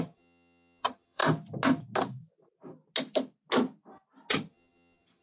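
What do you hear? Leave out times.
Blocks of small magnet balls clicking into place against a magnet-ball structure: a run of sharp clicks in quick groups of two to four.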